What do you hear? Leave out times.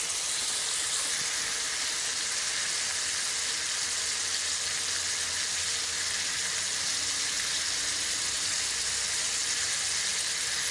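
Jurel (jack mackerel) steaks frying in garlic margarine in a frying pan, with a steady sizzle.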